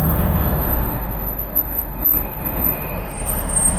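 Cabin noise of a Mercedes-AMG G63 on the move: a steady low rumble from its twin-turbo V8 and the road, heard from inside the car. A couple of brief knocks come a little past halfway.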